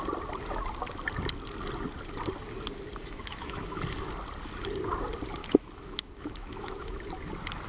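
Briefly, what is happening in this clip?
Water sloshing and gurgling, muffled, heard through an underwater camera housing, coming in irregular swells with faint clicks.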